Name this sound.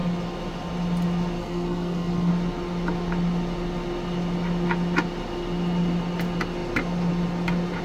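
screwdriver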